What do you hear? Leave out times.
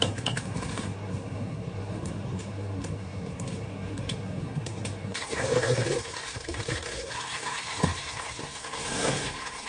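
Kitchen scissors snipping chili peppers into a small bowl over a low steady hum, with a few faint clicks.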